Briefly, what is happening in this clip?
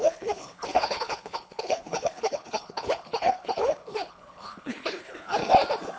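A baby laughing in quick repeated bursts.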